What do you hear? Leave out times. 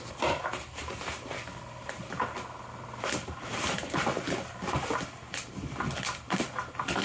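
Irregular rustling and light tapping of a motorized cat toy's nylon cover as a kitten pounces on the wand moving underneath it.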